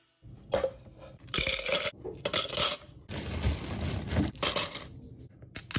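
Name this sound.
clatter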